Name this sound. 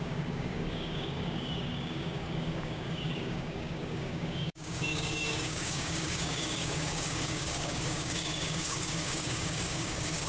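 frying food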